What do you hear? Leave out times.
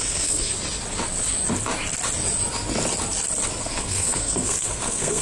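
Close-up eating sounds: a person chewing a meal of rice and curry, with irregular small wet clicks and smacks from the mouth and food.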